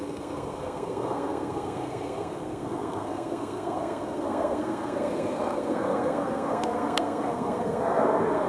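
Boeing 747-400 freighter's four turbofan jet engines passing overhead on approach, a steady jet rumble that grows steadily louder.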